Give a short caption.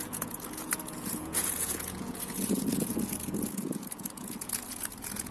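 Plastic moisture-barrier sheet crinkling and crackling in short bursts as it is peeled back by hand from the inside of a car door, pulling free of its sticky black butyl sealant.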